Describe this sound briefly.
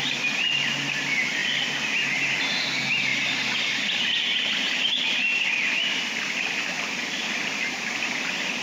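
Forest songbirds singing together, a dense layer of short chirps and trills over a steady background hiss.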